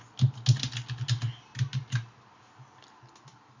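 Typing on a computer keyboard: a quick run of keystrokes over about two seconds, then a few fainter taps as it trails off.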